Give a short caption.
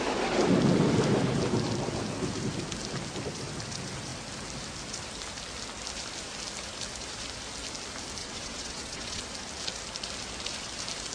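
Thunderstorm.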